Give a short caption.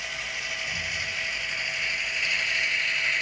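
HO scale model train, a diesel locomotive pulling hopper cars, running past on the track.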